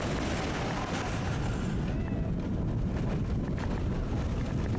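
Expedition Everest roller coaster train running along its track, heard from the front seat: a steady loud rumble with wind buffeting the microphone.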